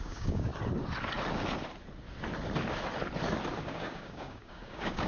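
Skis hissing and swishing through soft powder snow on a descent, the sound swelling and fading every second or two, with wind buffeting the camera microphone.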